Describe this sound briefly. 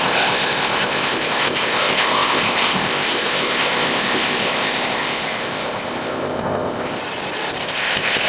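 Express passenger train running at high speed, heard from the open door of a coach: a steady rush of wheels on rails and wind, with the clickety-clack of wheels over the rail joints.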